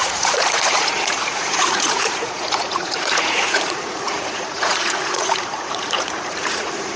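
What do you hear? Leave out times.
Water lapping faintly against the hull of a small boat.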